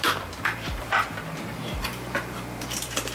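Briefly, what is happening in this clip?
Cardboard lantern box being handled and its top flap opened: a string of short sharp taps and clicks.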